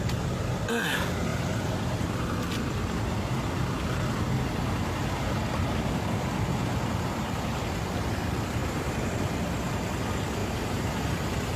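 Semi-truck rig idling: a steady low diesel drone.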